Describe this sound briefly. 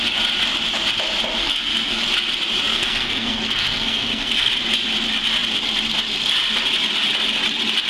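Soybean dehulling machine running steadily.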